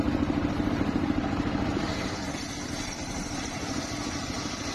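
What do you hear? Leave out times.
Homemade circular saw bench ripping waru wood into battens.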